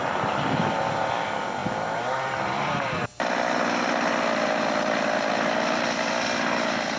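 A small engine drones throughout, its pitch wavering at first. After a brief drop-out in the sound about three seconds in, a chainsaw runs at a steady pitch.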